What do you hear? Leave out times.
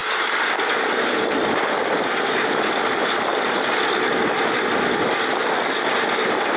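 Truck-mounted borewell drilling rig running at work: a steady, loud mechanical din with a hissing noise, the level swelling and dipping a little.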